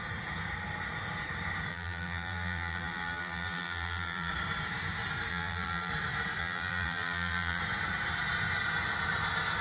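HO-scale model Santa Fe FP45 diesel locomotive and passenger cars running along the layout track, a steady mechanical running noise.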